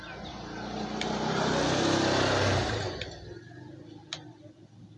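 A motor vehicle's engine passing by, swelling to a peak in the middle and fading away over about three and a half seconds. A few light clicks from a small tool on the coil wires.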